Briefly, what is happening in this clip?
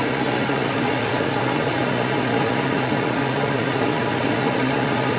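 Tarrant leaf vacuum unit's engine and suction fan running steadily and loudly.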